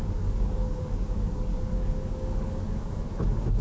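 Road and tyre noise inside the cabin of a 2019 Tesla Model 3 driving at city speed: a steady low rumble, with a faint steady tone that fades out after about three seconds.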